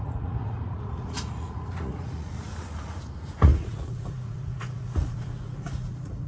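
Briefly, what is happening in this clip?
Sharp clicks and knocks from working the burner knobs of an RV propane stove while trying to light it.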